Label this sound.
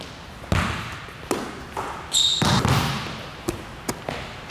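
basketball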